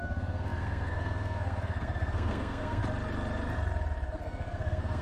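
Yamaha Serow 250's air-cooled single-cylinder engine running steadily, a continuous rapid pulsing thrum.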